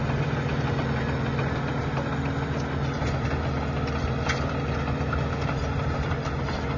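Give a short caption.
Caterpillar D6R crawler dozer's diesel engine running steadily as the machine crawls over rocky ground, with a continual clatter of steel tracks and knocking stones over the engine note.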